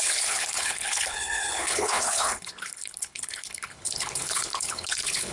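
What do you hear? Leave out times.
Water splashing and dripping in a steel bowl as hands rinse raw fish pieces.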